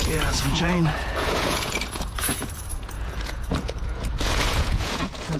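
Clattering and clinking of plastic, metal and cardboard junk being shifted and rummaged through by gloved hands, a string of short knocks and rattles.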